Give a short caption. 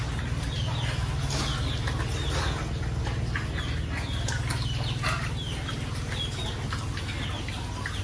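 A pen of pigs eating from troughs: a dense, busy run of wet chewing, smacking and slurping.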